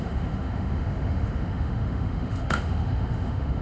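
A sharp clack of an Evzone guard's heavy ceremonial shoe striking the marble pavement, a little after halfway, with a softer tap just before it, over a low steady rumble.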